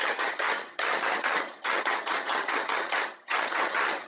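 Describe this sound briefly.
An audience clapping together in unison, counted in, in quick, even, rhythmic sets with brief pauses between them.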